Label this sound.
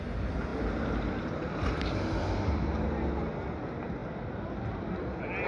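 street traffic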